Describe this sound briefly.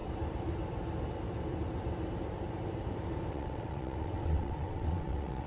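Interior of a Mercedes-Benz Citaro C2 LE city bus under way: steady engine drone and road rumble.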